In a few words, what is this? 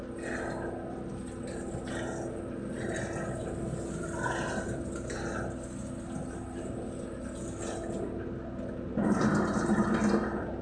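water tap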